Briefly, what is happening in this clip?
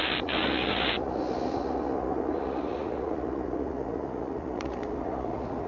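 Steady rumble of a Boeing 777-300 rolling out down the runway after touchdown, slowly fading as the jet slows.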